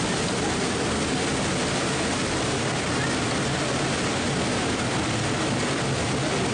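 Steady rumble and clatter of a passenger train rolling along the track, heard from on board.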